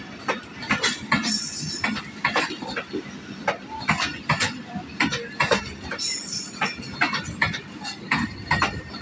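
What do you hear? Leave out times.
Pakistan Railways passenger coaches rolling past, their wheels clattering over the rail joints in an irregular string of sharp clicks and knocks, with a few brief high hissing sounds.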